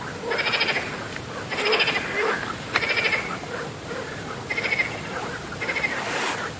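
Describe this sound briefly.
Frogs calling in chorus.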